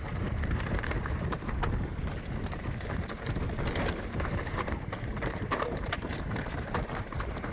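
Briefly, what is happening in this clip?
Mountain bike ridden down a dry, rocky dirt trail: tyres crunching over gravel and stones, with many short rattles and knocks from the bike over bumps.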